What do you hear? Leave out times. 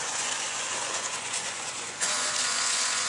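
Electric motor of a Lionel toy-train coal-conveying accessory running with a steady, slightly wavering hum.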